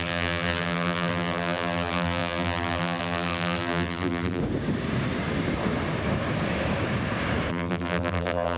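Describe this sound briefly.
A Boeing 747 freighter's four jet engines make a loud, steady rushing noise as the aircraft moves along the runway.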